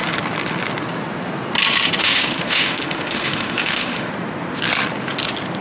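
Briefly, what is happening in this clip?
Dry cat kibble poured from a plastic cup into a shallow takeaway tray, rattling in two main bursts and a shorter third.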